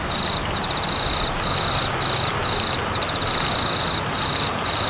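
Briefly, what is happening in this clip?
Steady rain falling, with an insect trilling in quick even pulses at one high pitch throughout.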